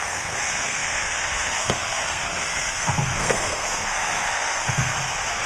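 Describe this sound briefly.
1/8-scale RC off-road buggies racing on a dirt track: a steady high-pitched hiss of motors and tyres, broken by several short thumps as the buggies land and hit things.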